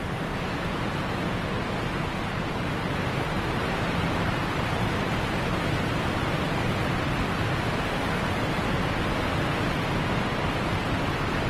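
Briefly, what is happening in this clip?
Steady rush of whitewater river rapids around an inflatable raft, a loud, even noise.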